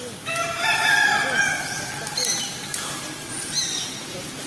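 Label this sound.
animal call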